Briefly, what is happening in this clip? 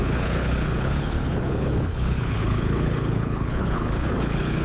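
Motorcycle engine running steadily while riding.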